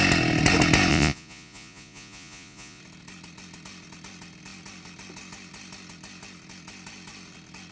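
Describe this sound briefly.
Chainsaw running.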